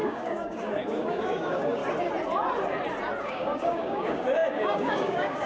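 Many people talking at once: a steady babble of overlapping voices with no single clear speaker.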